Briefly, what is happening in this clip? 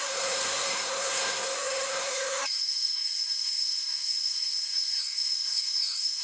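Homemade electric sander, a motor-driven drill chuck carrying a hook-and-loop sanding disc, running steadily with a steady whine while CNC-cut board edges are pressed against it to sand off the holding tabs.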